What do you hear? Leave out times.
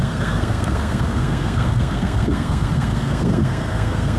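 Safari jeep engine running steadily, heard from inside the vehicle.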